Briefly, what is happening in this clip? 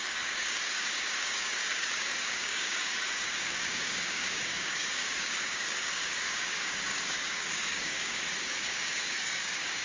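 Heavy rain pouring steadily onto dense tree foliage and the ground, an even, unbroken hiss.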